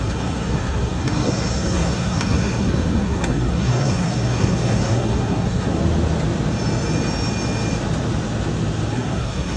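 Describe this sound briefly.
Ford F550 bucket truck running steadily while the Altec AT237 aerial boom is operated hydraulically.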